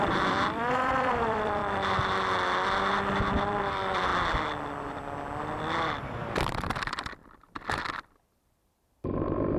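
RC plane's motor and propeller heard from the onboard camera over wind rush, the pitch rising and falling with the throttle. About six and a half seconds in there are a few loud crackles, then the sound cuts out for about a second and comes back.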